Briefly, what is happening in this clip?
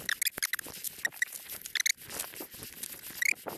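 A hunting dog pushing through dry grass stubble, rustling.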